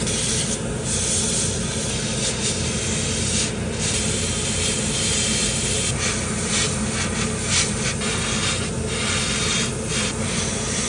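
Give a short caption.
Airbrush spraying paint onto small plastic model parts in a steady hiss.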